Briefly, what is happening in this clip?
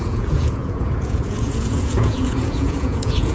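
Basil leaves and stems rustling and snapping as they are picked by hand: scattered small clicks and crackles over a steady low rumble.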